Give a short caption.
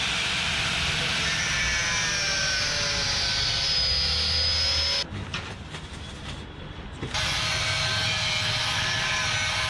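Handheld electric angle grinder cutting metal, a hard hiss over a whining motor whose pitch sags and recovers as the disc bites and eases. It runs in several passes.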